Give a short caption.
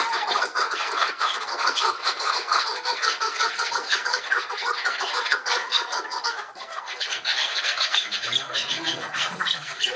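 Several chukar partridges calling at once in a fast, continuous chatter of clucks and squawks, the agitated calling of birds squabbling with one another.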